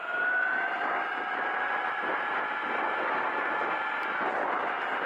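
Razor electric mini dirt bike's motor whining at a steady pitch, rising slightly in the first second as the bike picks up speed, over wind rushing past the microphone.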